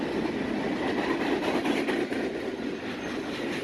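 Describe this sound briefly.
Freight train cars, covered hoppers and lumber flatcars, rolling past close by.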